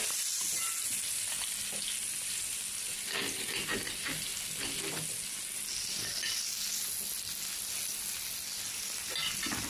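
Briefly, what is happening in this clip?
Meat and sausage sizzling on an electric raclette grill plate, a steady high hiss, with light clicks and scrapes of a fork moving the food on the plate now and then.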